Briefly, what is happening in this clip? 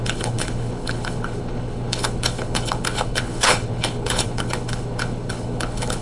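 A deck of oracle cards being hand-shuffled: a fast, uneven patter of card clicks.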